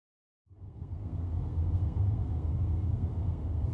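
Steady low rumble of a car's engine and tyres heard from inside the moving car, cutting in suddenly under a second in after dead silence.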